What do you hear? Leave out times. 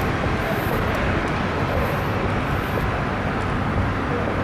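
Steady low rumble of city ambience, mostly distant traffic, with a few faint scattered ticks.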